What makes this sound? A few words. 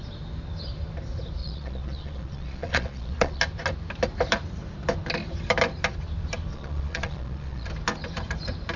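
hand tool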